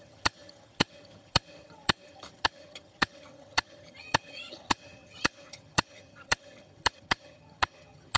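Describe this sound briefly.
Hand hammer beating a steel knife blade on a post anvil in a steady rhythm.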